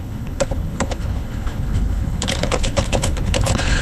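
Typing on a computer keyboard: two separate keystrokes in the first second, then a quick run of keystrokes in the second half.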